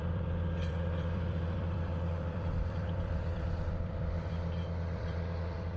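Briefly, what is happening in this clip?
John Deere 7820 tractor's six-cylinder diesel running steadily under heavy load while pulling an eight-furrow reversible plough through the soil.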